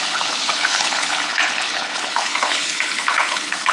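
Corn tortilla deep-frying in very hot oil in a skillet: a steady sizzle with frequent crackling pops, which grow busier about halfway through.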